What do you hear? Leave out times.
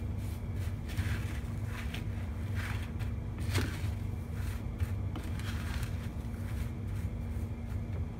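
Panko breadcrumbs rustling and crunching faintly as a hand presses them onto a horse mackerel fillet in a metal tray, in repeated soft strokes. A steady low hum runs underneath.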